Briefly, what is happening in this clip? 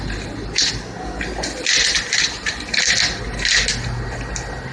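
Rubik's cube being turned quickly by hand, its plastic layers clicking and clacking in quick runs of several turns with short pauses between.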